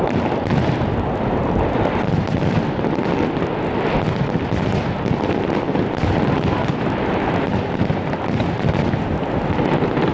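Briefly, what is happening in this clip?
Aerial fireworks display: a dense, unbroken barrage of bangs and crackles, many overlapping, over a steady rumbling haze of further explosions.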